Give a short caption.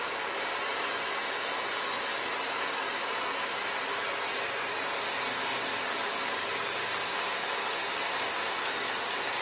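Blowtorch flame hissing steadily against the hot end of a small Stirling engine.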